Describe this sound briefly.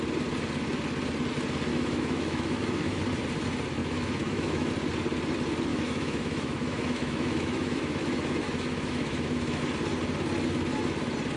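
Motorized sugarcane juice press running steadily while sugarcane stalks are fed by hand through its steel rollers and crushed.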